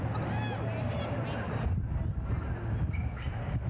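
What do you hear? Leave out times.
Wind rumbling on the microphone over indistinct distant voices, with a steady low hum underneath.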